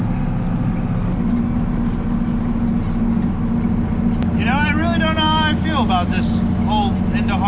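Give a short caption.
John Deere tractor engine running steadily under load while towing a grain cart, heard from inside the cab.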